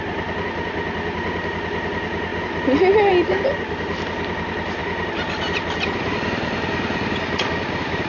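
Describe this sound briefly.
Small dual-sport motorcycle engine idling steadily.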